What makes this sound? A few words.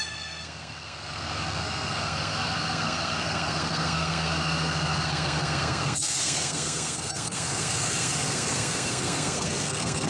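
locomotive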